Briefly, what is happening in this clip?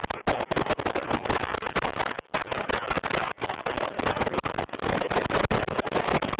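Loud, choppy rush of wind buffeting the microphone of a camera on a moving motorcycle at road speed, mixed with the bike's running noise, cutting in and out briefly many times.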